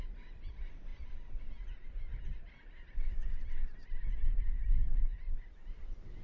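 A large flock of waterbirds calling over one another in a dense, continuous 'kiri kiri kuru kuru' chatter, with wind rumbling on the microphone.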